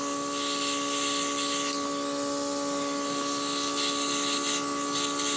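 Makeup airbrush compressor humming steadily while the airbrush gun sprays with a soft airy hiss that comes and goes.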